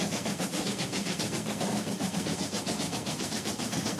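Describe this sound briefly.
A moving train: a steady rumble with a fast, even rattle of rolling wheels.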